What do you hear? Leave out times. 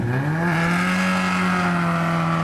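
A freshly installed pickup engine revving up and down a few times just after its first start.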